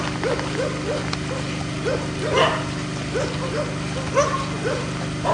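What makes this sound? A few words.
dog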